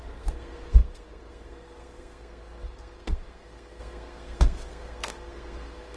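A plastic-bagged sports jersey being handled and turned over on a tabletop: five scattered knocks and crinkles, the loudest about half a second in and a short rustle near the end, over a faint steady hum.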